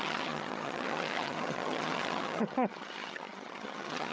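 Shallow freestone stream rushing over rocks in a steady wash. About two and a half seconds in, a brief voice sound falling in pitch rises over it.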